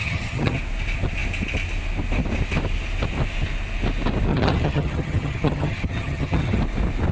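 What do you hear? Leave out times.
Strong wind blowing over the microphone on a container ship's open deck. It makes a loud, continuous rushing noise with constant uneven buffeting, described as noisy.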